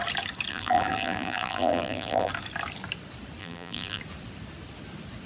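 Lye solution poured from a stainless steel pitcher into melted soap oils in a crock pot, trickling and splashing, with a sharp knock about half a second in. The pouring sounds fade out about two and a half seconds in.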